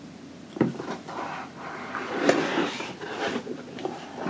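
Lid of a rigid box being worked off by hand: a sharp tap about a second in, then a few seconds of scraping and rustling as it slides, and another tap near the end.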